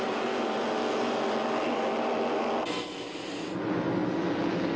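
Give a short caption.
Supercharged racing powerboat engines running hard and loud, their pitch rising and falling with the throttle.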